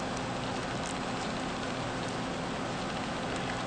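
Steady low background hum with a few faint, light clicks scattered through it.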